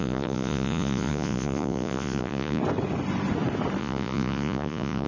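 The engine of the vehicle carrying the camera runs with a steady low drone while it drives over a potholed highway. Wind buffets the microphone, and there are scattered short knocks and rattles.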